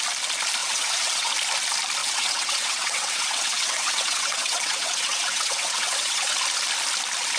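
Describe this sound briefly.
A small stream spilling over rocks in a little cascade: a steady, even rush and splash of running water, bright and hissy rather than deep.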